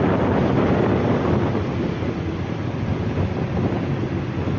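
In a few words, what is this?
car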